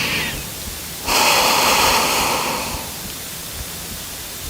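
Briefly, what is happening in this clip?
A woman breathing slowly and deeply, three long, faint, airy breaths with quiet pauses between.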